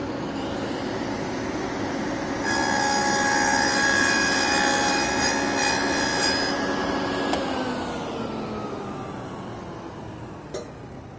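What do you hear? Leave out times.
Table saw with a six-inch dado stack starting up and running.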